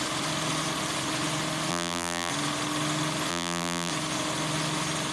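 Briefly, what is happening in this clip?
Single-cylinder diesel engine running steadily, driving a grass chopper with nothing being fed in, its note pulsing slowly and evenly.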